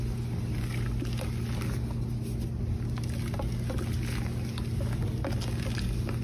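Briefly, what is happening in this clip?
Mash paddle stirring crushed grain and hot water in a stainless steel mash tun during mash-in, breaking up dough balls: soft sloshing and patter with scattered light clicks, over a steady low hum.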